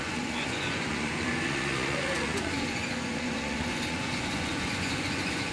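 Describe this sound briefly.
Inside a Plaxton Centro single-deck bus on the move: steady engine and road noise, the engine note shifting as it drives.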